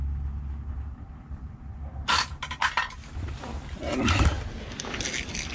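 Handling noise from ice-fishing gear: two sharp clicks about half a second apart, then a thump and a run of crackling clicks over a low steady rumble.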